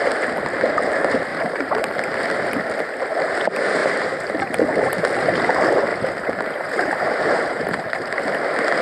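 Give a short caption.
Water gurgling and splashing around a kayak on the water, a continuous uneven wash without a clear paddle rhythm.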